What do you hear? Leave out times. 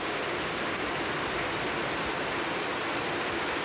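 Steady, even hiss of falling rain.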